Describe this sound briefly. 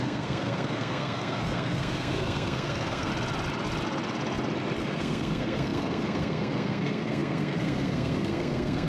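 Vintage motorcycle engines running as several bikes ride slowly past in a parade, a steady, unbroken mix of engine noise.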